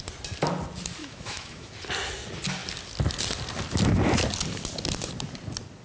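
Handling noise from hands working a small plastic pipette over a paper-covered table: scattered light clicks and rustles, with one louder dull bump about three and a half seconds in.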